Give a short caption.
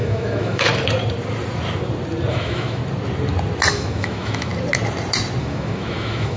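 Small plastic sharpeners and erasers being handled and set down in a cardboard box, giving several light, scattered clicks and taps.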